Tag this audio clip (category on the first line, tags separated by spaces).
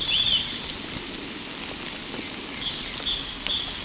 Soundscapes > Nature
sound-installation Dendrophone natural-soundscape field-recording raspberry-pi phenological-recording data-to-sound weather-data alice-holt-forest nature soundscape modified-soundscape artistic-intervention